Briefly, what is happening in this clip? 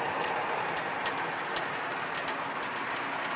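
Thin stream of tap water running steadily from a kitchen faucet into a stainless steel sink.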